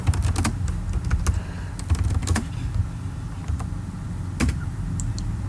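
Computer keyboard being typed on: irregular key clicks, quick and dense for about three seconds, then a few scattered strokes, over a low steady hum.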